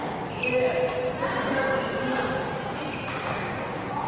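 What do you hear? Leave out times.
Doubles badminton play in a large indoor hall: repeated sharp racket hits on the shuttlecock and players' footfalls on the court, with voices talking throughout.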